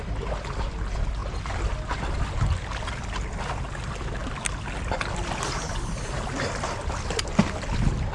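Wind rumbling on the microphone over water lapping against shoreline rocks, with scattered small clicks and knocks.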